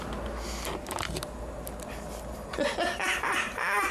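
A few soft handling knocks, then laughter in short bursts starting about three seconds in.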